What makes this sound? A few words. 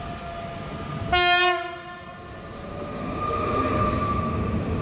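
electric train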